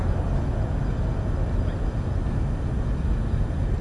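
Tow truck's engine idling, a steady low rumble heard from inside the cab.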